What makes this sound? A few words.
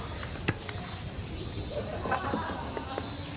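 cicada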